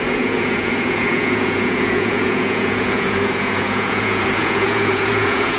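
Lionel O-gauge GE Evolution Hybrid model locomotive running with a train of tank cars: a steady mechanical hum from its motors, its wheels on the track and its onboard sound system. A horn blast starts right at the end.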